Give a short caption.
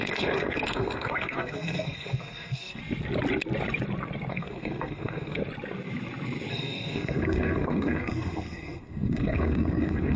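Scuba diver's breathing heard underwater.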